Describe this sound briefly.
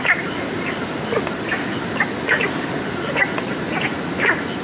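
Frogs calling at night by the water.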